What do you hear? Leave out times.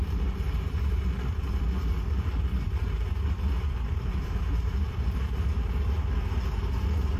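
Live harsh noise from a tabletop rig of effects pedals and a mixer: a loud, unbroken wall of distorted noise, heaviest in a deep low rumble, holding steady without pauses.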